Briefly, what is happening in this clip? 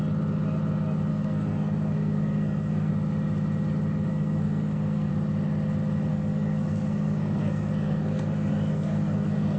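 A riverboat's engine running steadily, one constant low drone that neither speeds up nor slows down.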